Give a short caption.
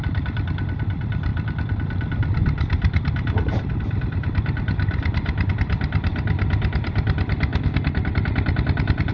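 Single-cylinder diesel engines of Kubota ZT155 two-wheel walking tractors running steadily under load as they haul trailers of rice sacks, with a fast, even chugging beat.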